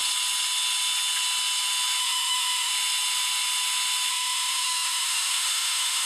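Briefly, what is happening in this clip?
Metal lathe running with its chuck spinning while a cutting tool turns the tapered tip of a metal rod: a steady machine whine that changes abruptly several times.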